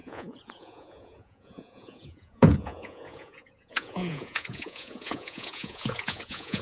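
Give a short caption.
Water splashing onto a pig pen's dirt floor.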